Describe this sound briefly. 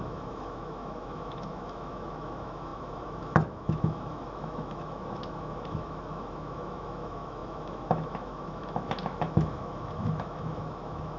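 Scattered small clicks and knocks of hands threading and handling a plastic water supply fitting under a toilet tank.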